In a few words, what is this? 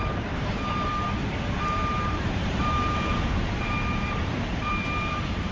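backup alarm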